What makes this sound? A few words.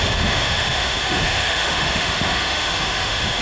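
boat engine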